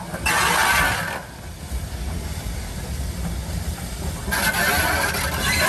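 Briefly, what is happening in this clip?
Green GWR steam tank locomotive letting off steam.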